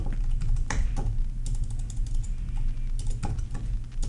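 Typing on a computer keyboard: irregular keystroke clicks at an uneven pace, over a steady low hum.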